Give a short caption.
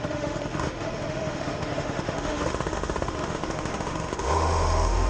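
Paramotor engine and propeller running at low throttle.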